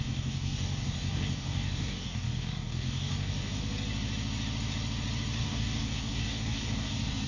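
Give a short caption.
Dodge Ram pickup's engine running at idle with the hood open.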